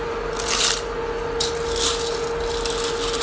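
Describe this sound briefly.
Snails in their shells being dropped into a pot of simmering soup: a run of short splashes and shell clicks.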